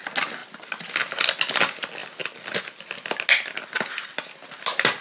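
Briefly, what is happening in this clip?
Crinkling and clicking of a plastic-and-cardboard toy box being handled as its plastic insert and tabs are worked loose. There are irregular sharp clicks.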